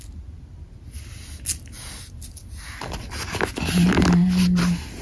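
A paper shipping mailer rustling and crinkling as a hand digs inside it for the item, after a few small clicks; the rustling grows louder about two and a half seconds in, with a short low hum for about a second near the end.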